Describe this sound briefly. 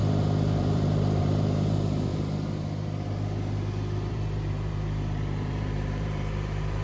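Kaeser M27 mobile compressor's Kubota diesel engine starting.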